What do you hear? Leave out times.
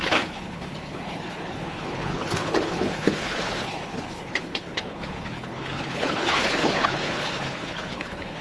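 Ford Bronco driving on a muddy dirt trail: engine and tyre noise that swells and falls, with scattered sharp clicks and knocks.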